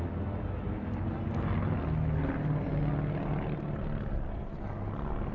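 Piston engines and propellers of two single-engine aerobatic planes flying overhead in formation, a steady drone whose pitch wavers slightly.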